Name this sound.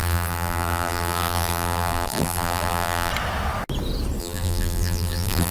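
fish splash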